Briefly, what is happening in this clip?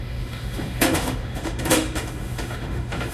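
Perforated metal cover of a microwave down converter being gripped and worked loose by hand.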